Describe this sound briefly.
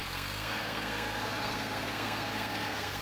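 Diesel tractor engine running steadily at low revs.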